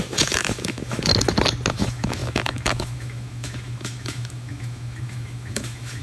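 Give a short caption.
Kenmore ceiling fan running with a steady low motor hum.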